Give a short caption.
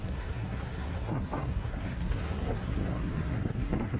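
Mountain bike being ridden along a rough dirt trail: tyres rolling and the bike knocking over bumps, under a heavy rumble of wind buffeting the microphone.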